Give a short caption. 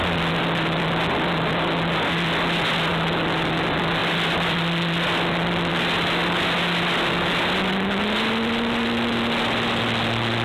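RC model airplane's motor and propeller heard from the plane's onboard camera, under heavy wind rush.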